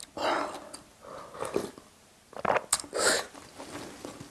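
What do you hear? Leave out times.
Close-up mouth sounds of eating a spicy sausage stew with ramen noodles: chewing, with a few hissy slurps of broth from a ladle and light clicks of the utensils.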